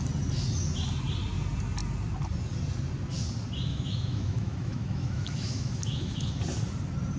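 A bird repeating a short double chirp about every two and a half seconds over a steady low rumble.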